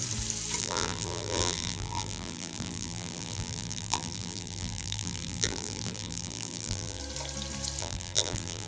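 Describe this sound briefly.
Sliced onions sizzling steadily in hot oil in a metal pot, frying toward golden brown, with a metal ladle scraping and clinking against the pot as they are stirred.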